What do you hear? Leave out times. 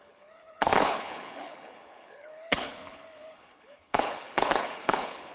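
A 1.75-inch roman candle firing shots that break into silver crossettes: about twenty sharp bangs, each trailing off.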